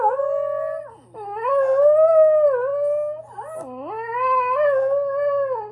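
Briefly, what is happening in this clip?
Small curly-coated dog howling in long, wavering howls along with its own recorded howling played back from a tablet, the two howls overlapping at times.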